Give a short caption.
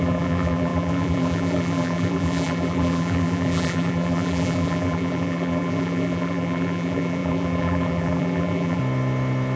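Steady electrical mains hum with a buzzy stack of overtones, unchanging throughout.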